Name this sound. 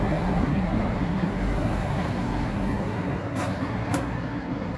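ambient noise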